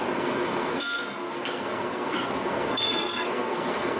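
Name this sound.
anvil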